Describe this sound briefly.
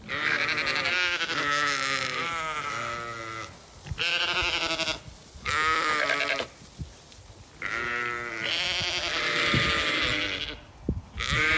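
Zwartbles sheep bleating: about six quavering baas, some long and overlapping from several animals at once, with short quiet gaps between them.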